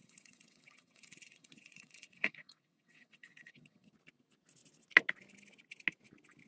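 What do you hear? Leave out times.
Leather being worked by hand on a stone countertop: a few sharp knocks as pieces are set down, the first the loudest, and stretches of scratchy rubbing.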